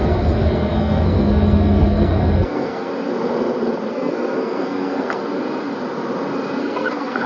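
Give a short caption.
Petrol pump dispensing fuel into a car, a steady low hum.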